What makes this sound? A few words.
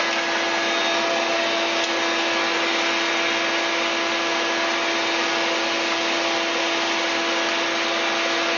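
vacuum cleaner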